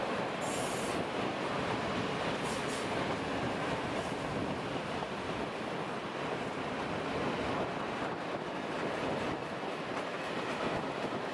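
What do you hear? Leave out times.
ET22 electric locomotive passing at the head of a train of loaded open coal wagons.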